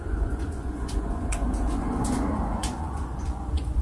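A few faint, short clicks from the Wurkkos HD20 torch's switch as it is cycled down to its lowest mode, over quiet room tone with a low hum.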